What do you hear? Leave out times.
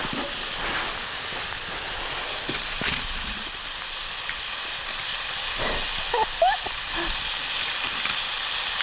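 Steaks sizzling on a grill over an open fire, a steady hiss with scattered pops and crackles.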